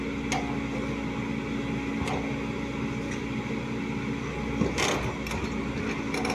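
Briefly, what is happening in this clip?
Volvo crawler excavator's diesel engine running steadily.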